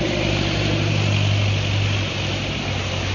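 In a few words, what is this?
engine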